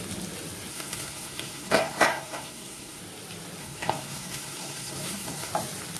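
Chopped vegetables sizzling in hot oil in a non-stick wok, a steady hiss. Two sharp knocks come about one and a half seconds in, and the vegetables are stirred around the pan near the end.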